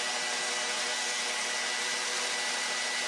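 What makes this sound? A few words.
spindle sander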